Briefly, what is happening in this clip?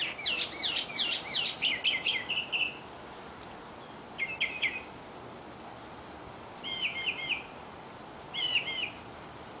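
Northern mockingbird singing: a string of varied phrases, each a quick run of repeated chirps, with short pauses between them and a few single sharp notes later on.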